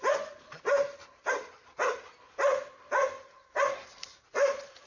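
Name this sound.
dog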